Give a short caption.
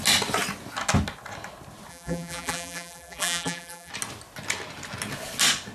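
Plastic K'nex rods and connectors clicking as they are snapped together and knocked on a wooden tabletop.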